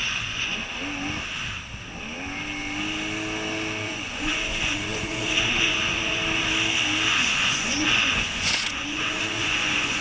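Jet ski engine running under way. Its pitch dips and climbs again several times as the throttle is eased and reopened, over a steady rush of wind and water.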